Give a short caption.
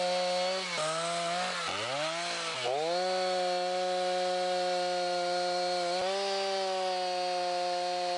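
Chainsaw running at high revs while cutting down a small pine tree.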